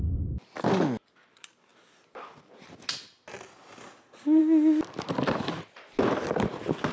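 A cardboard shipping box being opened: a folding knife slitting the packing tape, then the flaps pulled apart in a run of short cardboard rustles and knocks.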